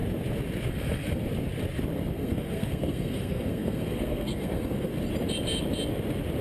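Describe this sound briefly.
Motorbike riding through dense city traffic: a steady low rumble of engine, road and wind noise on the helmet-mounted microphone.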